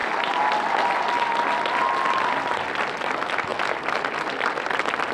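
Crowd applauding: dense clapping, with a long held high note sounding over it in the first half.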